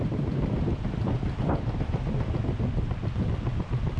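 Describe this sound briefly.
Wind buffeting the microphone: a loud, uneven low rumble that rises and falls in gusts throughout.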